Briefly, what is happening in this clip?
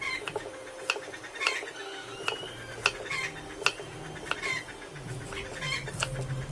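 Kitchen knife chopping garlic on a wooden chopping board.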